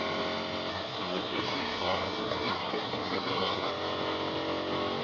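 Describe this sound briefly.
Car engine held at high, fairly steady revs during a burnout, with the tyres spinning on the spot.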